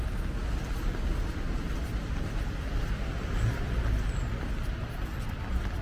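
Steady heavy rain falling on a city street, with a low rumble beneath it that swells briefly about three and a half seconds in.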